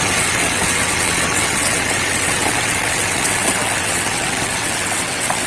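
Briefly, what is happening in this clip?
Swollen river rushing steadily.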